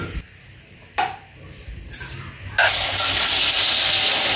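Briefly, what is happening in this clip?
Chicken kebab pieces deep-frying in hot oil in a kadai, sizzling steadily, with many short clinks and scrapes of a slotted steel spoon as pieces are lifted out.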